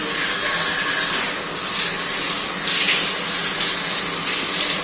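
Handheld shower head with three spray settings spraying water onto a tiled floor: a steady hiss of spray hitting tile that brightens and changes a couple of times as the spray pattern shifts.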